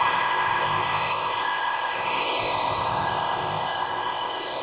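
Small electric air pump for a car air mattress, running steadily: a constant motor whine over the rush of air as it blows into the mattress valve and inflates it.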